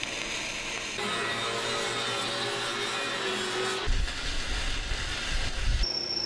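Metal-fabrication tool sounds in quick succession, changing abruptly several times: MIG welding and an angle grinder's disc cutting into metal pipe, with a steady whine in parts.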